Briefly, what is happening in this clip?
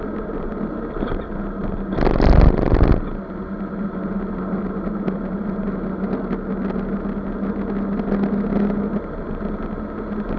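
Scooter engine running at steady cruising speed, a constant drone.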